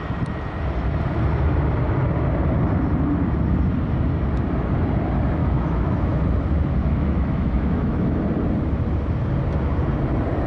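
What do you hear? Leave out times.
Airbus A321-200's twin jet engines at take-off power as the airliner rolls down the runway, lifts off and climbs away.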